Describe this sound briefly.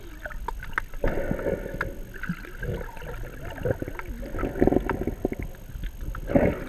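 Muffled underwater sound heard through a GoPro's waterproof housing: water sloshing and gurgling with scattered small clicks as the snorkeler swims over the seabed.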